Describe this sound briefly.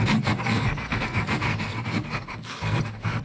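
Graphite pencil scratching and rubbing across textured drawing paper in uneven back-and-forth shading strokes.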